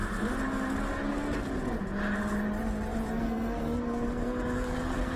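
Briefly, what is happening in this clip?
Rally car engine under hard driving, heard from inside the cabin.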